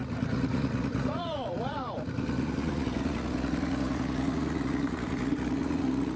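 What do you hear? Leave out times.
Chevrolet Cavalier engine running just after starting, its spun rod bearings freshly glued back in and its connecting-rod bolts welded. It runs steadily.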